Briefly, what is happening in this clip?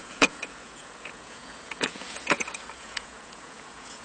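Metal parts of a gramophone tone arm and its bracket clicking and knocking together as they are handled.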